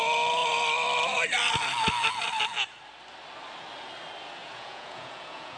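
A voice shouting in long, high, wavering held cries, which cut off suddenly about two and a half seconds in. After that comes the steady murmur of a large congregation of worshippers.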